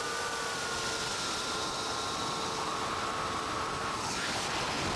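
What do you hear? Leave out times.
FPV quadcopter's motors and propellers whining, steady tones sliding slowly down in pitch over a rush of wind noise.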